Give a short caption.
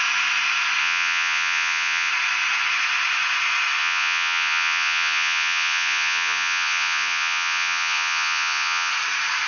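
Small suction fan and stepper motors of a homemade palm-sized desktop robot vacuum running: a steady whirring hiss with faint high whining tones.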